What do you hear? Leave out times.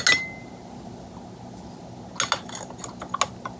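Small tea cups clicking and clinking as they are handled and set down.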